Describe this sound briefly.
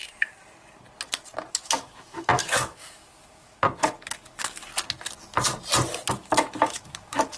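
Foil seal sticker being peeled off the metal cover of a Maxtor hard drive by hand, giving irregular crinkling and crackling with many sharp clicks and ticks.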